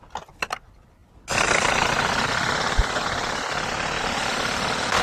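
Aerosol spray paint can spraying: a steady hiss, after a few light clicks, that grows a little louder near the end.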